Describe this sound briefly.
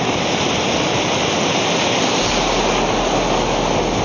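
Steady, loud hissing rush of burning match heads venting as the jet thrust of a match-powered toy truck.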